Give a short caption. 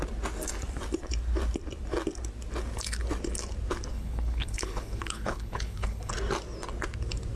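Close-up chewing of soft, crumbly ice coated in milk powder: rapid, dense crackling crunches as it is bitten and chewed, mouthful after mouthful.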